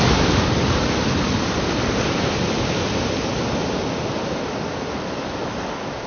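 A steady rushing noise, fading out slowly.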